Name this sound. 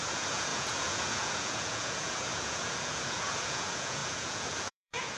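background noise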